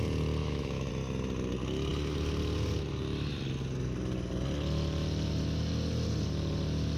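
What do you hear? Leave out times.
String trimmer running steadily while its line cuts grass along a lawn edge.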